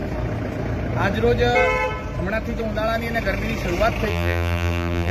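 Street traffic with a vehicle horn honking briefly about one and a half seconds in, under ongoing men's speech.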